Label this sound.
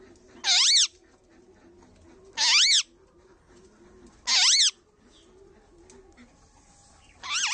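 parrot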